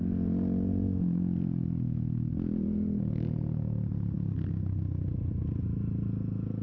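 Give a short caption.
Off-road dirt bike engine running under load on a rough trail, its revs rising and falling continually with the throttle, with frequent sharp knocks, scrapes and clattering from the bike over the rough ground and brush.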